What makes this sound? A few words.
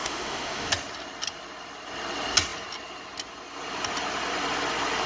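pliers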